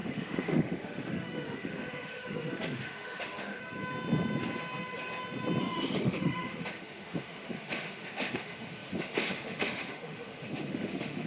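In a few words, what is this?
train horn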